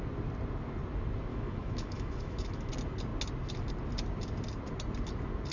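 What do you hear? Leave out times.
Steady low road rumble heard inside a moving car.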